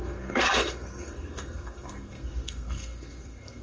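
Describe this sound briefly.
Close-miked eating and food-handling sounds.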